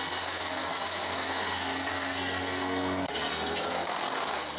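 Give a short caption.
Chainsaw running and cutting through brush.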